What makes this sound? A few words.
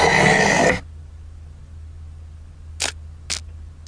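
LEGO bricks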